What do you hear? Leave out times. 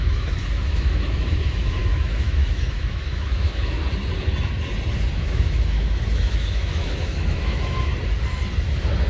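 Freight train's tank cars and covered hoppers rolling past: a steady low rumble of steel wheels on rail.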